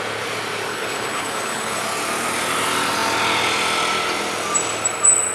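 A vehicle passing: a steady rumbling noise that swells and fades, with a few sharp clicks near the end.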